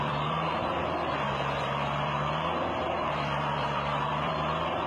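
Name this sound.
tractor engine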